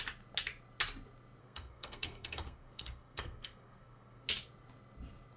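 Irregular keystrokes on a computer keyboard as a short command is typed, about a dozen separate key presses with one louder press about four seconds in.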